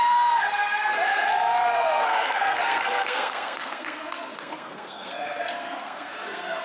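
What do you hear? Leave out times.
A basketball bouncing on a gym's hardwood floor during play, with players and spectators shouting, all echoing in the gym.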